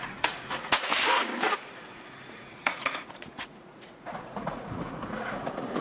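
Skateboard wheels rolling on asphalt, with several sharp clacks and knocks of the board and the skater's feet. The rolling rises again over the last couple of seconds.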